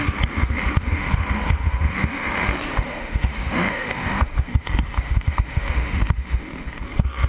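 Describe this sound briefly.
Kawasaki KX250F single-cylinder four-stroke motocross engine revving up and falling back over and over as the rider works the throttle, with brief throttle-offs, heard under wind rumble on a helmet-mounted microphone.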